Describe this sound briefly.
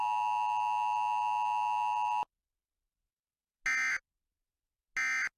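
Emergency Alert System tones for a Required Weekly Test.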